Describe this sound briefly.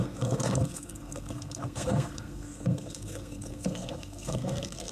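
Hand tools (a thin pick and pliers) picking, tugging and snipping old copper winding wire off the ignition source coil of a Honda CB250N stator: irregular clicks, scrapes and small metallic rattles. The coil is being stripped down to be rewound.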